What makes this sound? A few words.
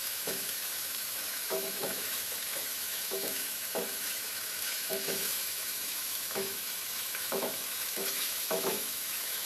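stirring pan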